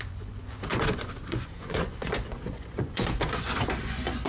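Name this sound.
power drill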